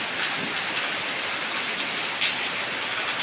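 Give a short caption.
Steady rain falling on shallow standing water over muddy ground: a dense, even hiss of drops hitting the puddle's surface, dotted with sharper individual drop splashes.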